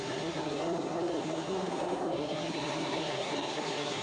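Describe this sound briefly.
Model MiG-21's small turbine jet engine running as the plane taxis.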